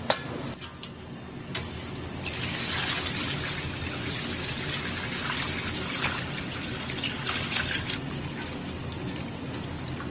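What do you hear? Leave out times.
Dark kombu-and-bonito stock pouring and dripping as the spent kombu and bonito flakes are pressed in a steel mesh strainer over a stainless bowl, with scattered sharp metal clinks over a steady kitchen hum.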